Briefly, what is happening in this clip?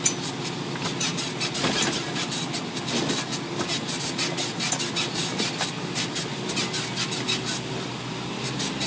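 Isuzu NPR 4WD truck driving over a rough dirt track: the engine runs steadily under constant rattling and clattering.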